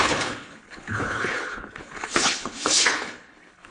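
Cardboard pizza box lid being pulled, folded and handled. A sharp crack at the start is followed by a few bursts of rustling and scraping.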